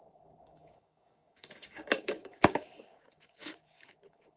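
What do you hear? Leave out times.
Small plastic cases handled and opened by hand: a series of sharp plastic clicks and snaps, with rustling and scraping between them.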